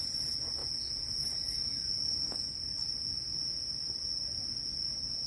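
A faint, steady insect chorus at dusk: one unbroken high-pitched drone, with a faint low rumble underneath.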